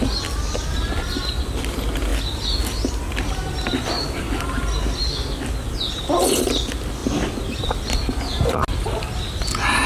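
Close eating sounds of a person chewing raw palm weevil larvae, with short sharp clicks of chopsticks and one louder click about eight seconds in. Small birds chirp in the background.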